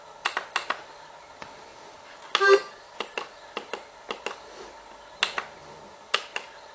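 Plastic push buttons on a Grundig CCD 5690 CD clock radio being pressed and released, giving about a dozen sharp clicks, often in quick pairs. There is a brief pitched blip about two seconds in.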